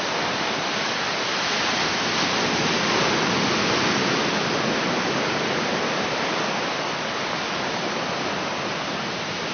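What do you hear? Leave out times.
Sea surf washing onto the beach.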